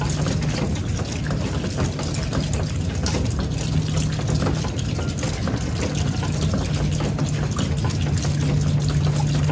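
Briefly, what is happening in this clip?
Steady rain falling, with many small drops ticking and a continuous low hum underneath.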